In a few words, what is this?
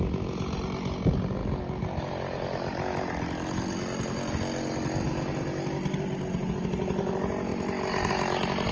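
chainsaw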